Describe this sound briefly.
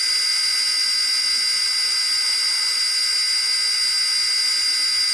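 Manual metal lathe running under cut, turning a curved profile.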